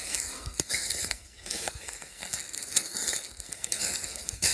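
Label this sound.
footsteps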